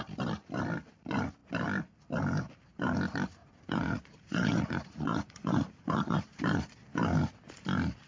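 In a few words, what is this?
wild boar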